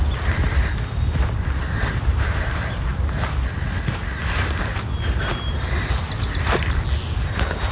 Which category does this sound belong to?
Soundscapes > Nature